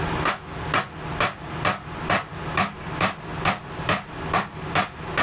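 Hammer striking a dented, embossed metal license plate from the back on an improvised anvil, knocking the creased numbers back out. A few quick taps come first, then steady blows about two a second.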